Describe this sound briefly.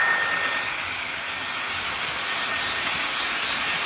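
Model freight train rolling past on its track.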